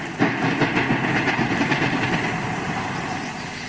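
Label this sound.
steam locomotive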